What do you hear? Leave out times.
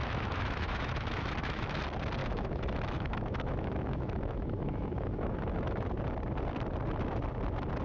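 Steady buffeting of wind on the microphone of a bass boat planing at speed, over the low rush of the boat's engine and water. Unbroken.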